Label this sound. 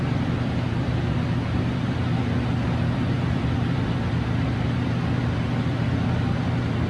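hum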